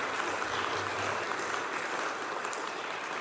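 Church congregation applauding, a dense sustained clapping that eases off near the end.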